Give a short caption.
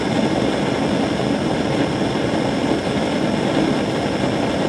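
LPG blowtorch flame burning steadily with a constant rush, heating a homemade steam boiler as it builds pressure.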